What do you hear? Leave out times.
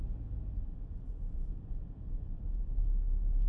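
Inside a moving car.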